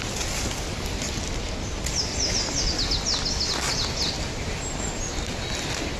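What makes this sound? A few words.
songbird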